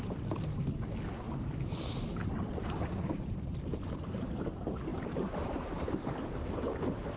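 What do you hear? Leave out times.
Steady wind buffeting the microphone over ocean water sloshing and splashing against a plastic sit-on-top kayak and its paddle.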